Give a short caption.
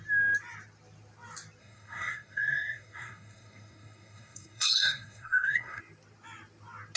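Caged long-tailed green parakeet calling.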